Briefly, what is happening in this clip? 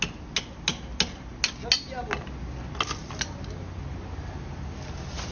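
A handheld power cutter grinding through the old motorcycle drive chain to cut it off.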